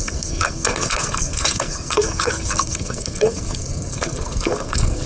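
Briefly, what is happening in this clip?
Water sloshing and splashing irregularly around a floating plastic bottle fish trap as it bobs and tips over: a fish on the hook is tugging the bottle.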